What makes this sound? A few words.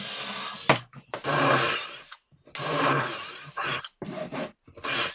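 cordless drill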